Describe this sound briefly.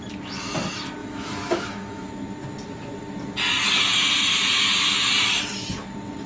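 Haas VF-0E CNC vertical machining centre running: a steady hum of motors and fans with several fixed tones.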